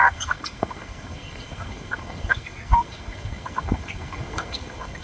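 Australian king parrot calling: one short call right at the start, then only faint scattered chirps and small clicks.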